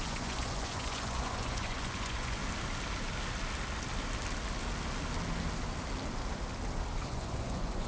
Hidalgo Park, Julián de Obregón, Blvd. Adolfo López Mateos, Industrial, León, Gto., Mexico - Hidalgo Park Fountain
It's a fountain that has a base of about ten meters long by four. There were some people passing by and some cars and buses by the big boulevard where it's located.
I recorded this on Saturday on February 15th, 2020 at 13:57.
I was in front of the fountain for a while, I turned around on my bicycle and stay in front of the fountain a little more time.
I used a Tascam DR-05X with its own microphones and a Tascam WS-11 windshield.
Original Recording:
Type: Stereo
Es una fuente que tiene una base de unos diez metros de largo por cuatro. Había algunas personas que pasaban y algunos automóviles y autobuses por el gran bulevar donde se encuentra.
Grabé esto el sábado 15 de febrero de 2020 a las 13:57.
Estuve frente a la fuente por un tiempo, di la vuelta en mi bicicleta y me quedé un poco más delante de la fuente.
Usé un Tascam DR-05X con sus propios micrófonos y un parabrisas Tascam WS-11.
15 February 2020, 13:57